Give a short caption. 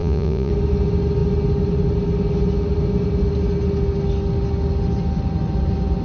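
Steady rumble of an airliner cabin, heard from inside.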